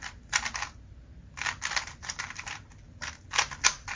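A 3x3 Rubik's-type speedcube being scrambled by hand: quick flurries of plastic clicks as its layers are turned, with a short pause about a second in.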